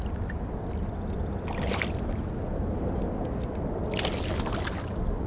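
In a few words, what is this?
fish splashing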